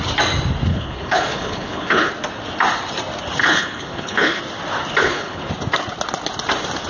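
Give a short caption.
Domestic pigeon.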